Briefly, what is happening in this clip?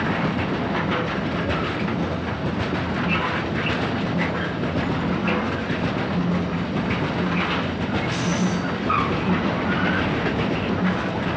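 Loaded car-carrier wagons of a car-shuttle train rolling past at speed, wheels clattering rhythmically over the rail joints, with a few brief wheel squeals.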